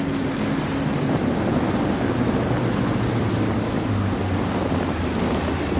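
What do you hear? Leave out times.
Outboard motors of a center-console powerboat running at speed, with the rush of water and spray from its wake.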